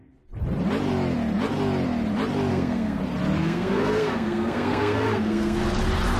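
Car engine revving, starting abruptly about half a second in, its pitch climbing and dropping several times before holding steady near the end.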